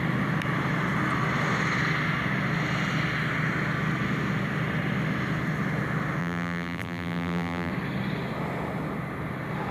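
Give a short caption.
Krone BigX 770 self-propelled forage harvester running steadily at working speed while chopping maize, together with the tractor that pulls the trailer alongside it, a continuous even drone.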